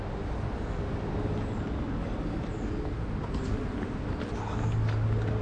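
Steady low rumble of a running vehicle engine and traffic, with a low hum that grows louder about five seconds in. A few light clicks come in the second half.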